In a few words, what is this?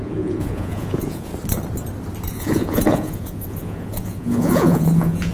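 pigeon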